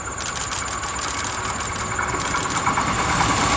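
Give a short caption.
Insects trill steadily in one high, unchanging tone.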